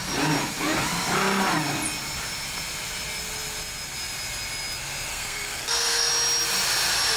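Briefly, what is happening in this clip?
A small electric power tool motor, drill-like, running in several stretches cut abruptly one into the next.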